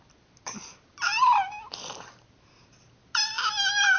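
An infant's high-pitched squealing vocalizations: a short wavering squeal about a second in and a longer one near the end, with brief breathy sounds between.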